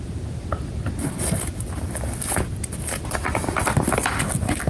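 Plastic binder sleeve page crinkling and rustling as it is handled and turned, a run of crackly clicks starting about a second in.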